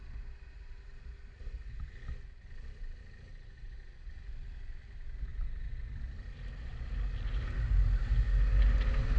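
Motorcycle engine and wind rush on a helmet-mounted microphone as the bike pulls away and gathers speed. The low rumble grows clearly louder over the last few seconds.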